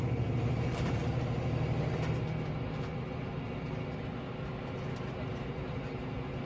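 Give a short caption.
Volvo B9R coach's 9.4-litre six-cylinder diesel engine pulling along, heard from inside the passenger cabin together with tyre and road noise.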